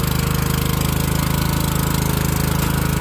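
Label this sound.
lawn tractor engine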